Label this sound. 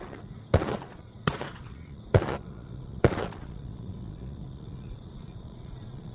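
handgun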